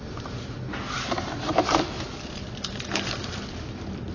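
Gloved hands handling and turning over an emptied plastic charcoal canister housing: a scattering of light scrapes, taps and rustles, most about one to two seconds in and again around three seconds in.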